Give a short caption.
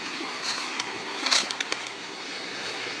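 Small rocky forest stream running over stones in a little cascade, a steady rushing. A few light clicks.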